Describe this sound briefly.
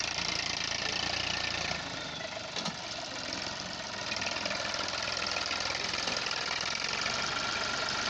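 TAFE 45 DI tractor's diesel engine running.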